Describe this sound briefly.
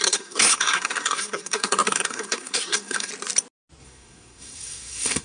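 Hands squishing and kneading foamy slime: many small sticky crackles, pops and squelches.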